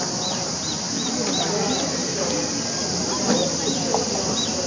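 Open-air ambience at a sports ground: faint distant voices over a steady high hiss, with a short high chirp repeating about three times a second.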